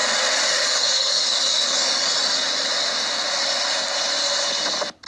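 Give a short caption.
Steady rushing outdoor noise played through a phone's small speaker, thin with no low end.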